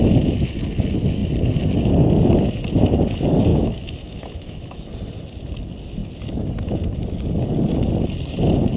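Bicycle rolling over a snowy gravel track, heard from a bike-mounted camera: a low rumbling noise of tyres and wind on the microphone that swells and fades in surges, with a few light rattles of the bike.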